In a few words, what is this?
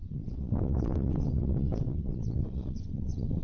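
wind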